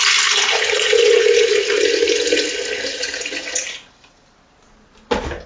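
Water poured from a jug into a glass electric kettle, a steady splashing pour lasting about four seconds. Two short knocks follow near the end.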